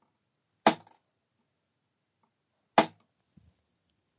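Two sharp taps of a small tool on metal, about two seconds apart, each ringing briefly. A faint softer knock follows the second.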